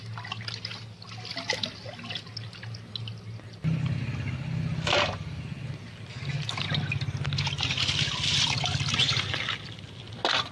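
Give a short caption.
Hands swishing and rubbing raw chicken pieces in a steel bowl of water.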